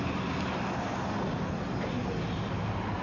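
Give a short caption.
Cars driving slowly past: a steady engine rumble mixed with road noise.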